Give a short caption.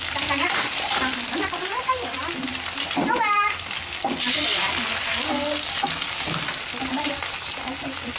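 Scrambled eggs frying in hot oil in a frying pan, sizzling while a wooden spatula stirs and scrapes them around the pan.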